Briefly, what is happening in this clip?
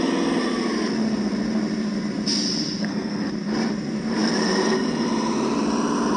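Simulated diesel truck engine sound from the Das Mikro TBS Mini sound module of an RC scale Ural 4320, played through the model's small speakers: a steady engine note with no deep bass, whose revs shift a few times.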